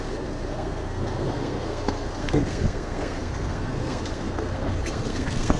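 Wind and sea noise aboard a small open boat: a steady rush of wind on the microphone and waves washing against the hull, with a couple of sharp knocks, one about two and a half seconds in and one near the end.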